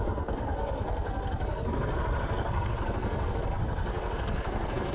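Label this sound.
rifle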